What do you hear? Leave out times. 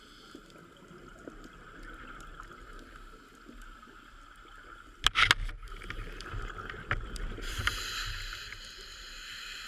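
Underwater sound of a scuba diver breathing through a regulator: muffled rushing and bubbling of exhaled bubbles under a steady hiss.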